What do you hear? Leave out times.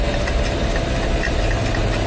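Steady hum of a switched-on Canon iR6020 photocopier, with a few light clicks and taps as a screw is undone on its pulled-out fixing unit.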